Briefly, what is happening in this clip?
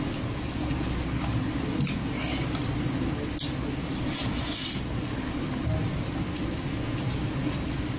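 Eating by hand: fingers squishing and mixing rice with chicken liver and gizzard curry on a plate, and chewing with a full mouth.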